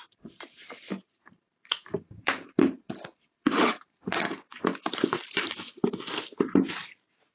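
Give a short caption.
Cardboard trading-card boxes being handled on a table.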